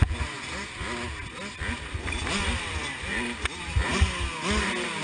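Several two-stroke dirt bikes, a KTM 85 SX among them, revving up and down over and over while sitting at idle. There are a few sharp knocks in between.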